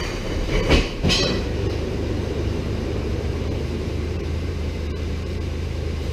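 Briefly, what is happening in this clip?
1998 Chevy Blazer's V6 engine running in gear, driving a homemade rubber track on stands.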